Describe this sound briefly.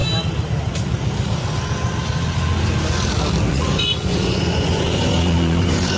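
Road traffic: motor vehicles running and passing, a steady low rumble, with voices now and then.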